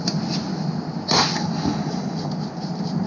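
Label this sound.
screwdriver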